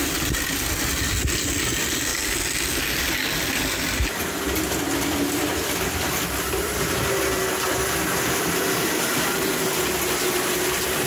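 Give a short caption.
Electric model train running on its track: a steady motor whirr with wheels clicking and knocking irregularly over the rail joints.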